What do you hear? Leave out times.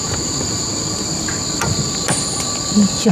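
Steady, high-pitched insect chorus, with scattered clicks and light knocks from a gasoline chainsaw's plastic cover and air filter being handled and taken off.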